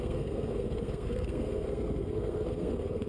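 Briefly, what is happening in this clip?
Dirt bike engine running while riding along a gravel track, its pitch rising and falling with the throttle, over a constant low rumble.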